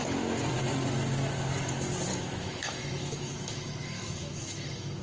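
Plastic seasoning jars handled over a stainless steel mixing bowl: a few light clicks and taps, the sharpest about two and a half seconds in, over a low steady background hum.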